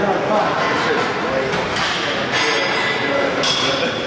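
Voices and laughter in an echoing gym, with a high metallic ringing clink about two and a half seconds in that rings for about a second, like weight plates or gym equipment knocking together.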